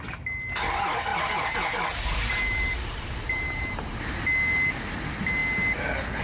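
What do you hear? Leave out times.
Car door opening.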